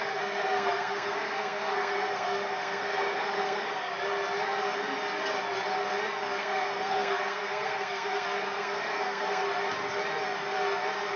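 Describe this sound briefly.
Karaca Mastermaid Chef Pro 1750 W stand mixer's motor running steadily with a whine while its dough hook kneads mantı dough.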